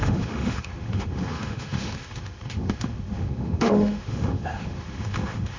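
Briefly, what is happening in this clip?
Three sharp knocks as the steel blade of a homemade spring-loaded lever wood splitter strikes logs, over a steady low rumble of wind on the microphone.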